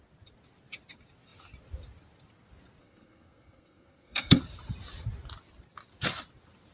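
Hand work under a Land Rover Defender's bonnet: a few faint clicks, then about halfway through a louder clatter of parts and tools being handled, followed by two sharp knocks. The noise comes from taking the oil condenser off the engine, with the engine not running.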